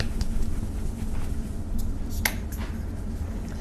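Glass foundation bottle shaken by hand: quick clicking rattles that stop just after the start. A few sharp clicks follow about two to two and a half seconds in.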